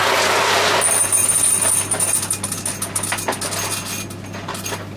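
Kraft-paper coffee bag rustling as it is handled, then whole coffee beans dropping into a mug on a scale, thinning to a few single beans clicking in before fading out.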